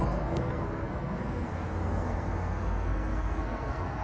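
A steady low rumble of outdoor background noise, with a couple of faint clicks in the first second.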